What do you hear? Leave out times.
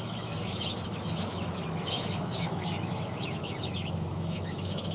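A flock of budgerigars chattering without pause, a dense mix of short high chirps and warbling calls.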